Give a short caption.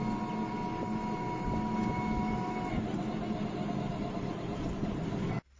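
Engine and road noise from a moving vehicle: dense rumble with a few steady whining tones.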